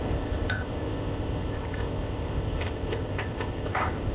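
Light clicks of wooden chopsticks and a spoon against ceramic bowls during a meal, a few scattered taps with the two loudest near the end, over a steady low room hum.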